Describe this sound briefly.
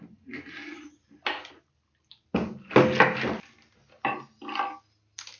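Scattered clicks and light knocks.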